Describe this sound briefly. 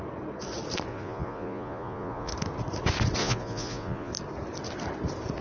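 Handling noise close to a phone's microphone while wired earphones are being untangled: scattered soft clicks and rustles.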